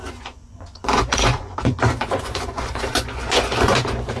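Handling noise from working on a record deck's chassis: a quick run of clicks, light knocks and rustles as cables and parts are moved about, starting about a second in.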